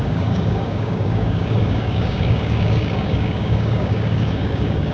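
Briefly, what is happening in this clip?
Steady low drone of a motorboat engine running on the river, holding an even pitch throughout.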